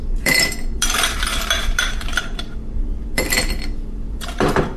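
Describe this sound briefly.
Ice cubes scooped with a metal ice scoop and dropped into a tall glass, clattering and clinking in several separate bursts, one scoopful after another.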